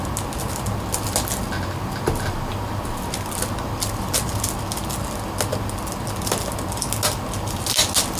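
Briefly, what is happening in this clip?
Hands handling trading cards and plastic card sleeves.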